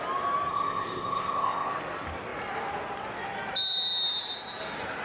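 Scoreboard buzzer sounding once for just under a second, about three and a half seconds in, over gymnasium crowd noise; it marks the end of a wrestling period.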